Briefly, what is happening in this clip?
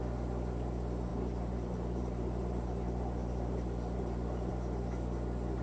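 Aquarium sponge filter bubbling steadily over a constant low hum, unchanging throughout.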